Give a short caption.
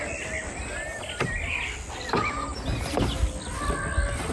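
Long thin wooden rolling pin rolling out thin dough on a round wooden board, with irregular knocks of the pin against the board. Small birds chirp in the background.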